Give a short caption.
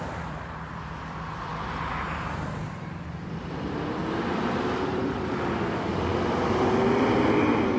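A school bus accelerating past and driving away.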